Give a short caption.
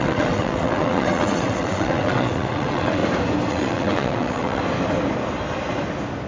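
Freight train cars rolling past on the rails.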